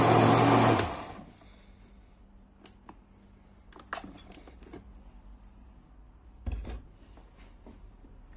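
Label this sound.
blender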